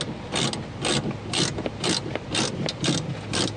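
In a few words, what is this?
ratchet wrench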